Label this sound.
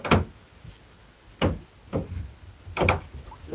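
boat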